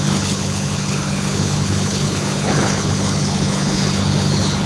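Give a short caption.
Robotic MIG welder at work: the arc crackles and hisses over a steady low hum, with a few sharp clicks along the way.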